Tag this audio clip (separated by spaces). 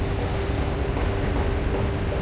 wind field-recording machine hammer ambience